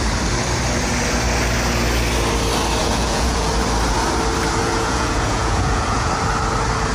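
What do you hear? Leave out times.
Road traffic on a rain-soaked road: a steady rush of tyres on wet asphalt.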